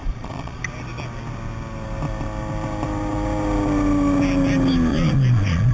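A snowmobile engine passing close by. It grows louder with a slowly falling pitch, then its pitch drops sharply as it goes past near the end and it fades away.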